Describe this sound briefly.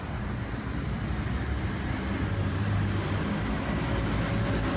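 Street traffic with motor scooters and cars passing.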